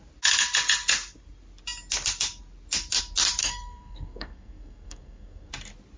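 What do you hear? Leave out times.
Platinum Tools EZ-RJPRO HD crimp tool clicking in four bursts of rapid sharp clicks as its handles are squeezed, crimping an EZ-RJ45 connector onto a network cable and trimming off the excess conductors.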